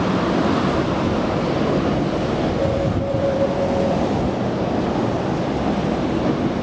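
Steady rushing noise of wind buffeting the microphone outdoors, with a faint steady high whine for about a second around the middle.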